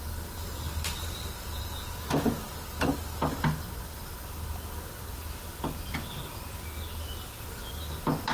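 Scattered soft clicks and taps, the loudest pair near the end as a finger presses the push button on a Linky electricity meter, over a low steady hum.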